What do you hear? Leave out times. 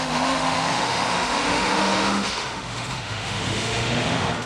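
Engine of a Dodge Ram pickup converted to run on tracks, driving through mud.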